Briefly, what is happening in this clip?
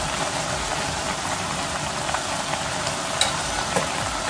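Pork belly and aged kimchi sizzling steadily in a pot.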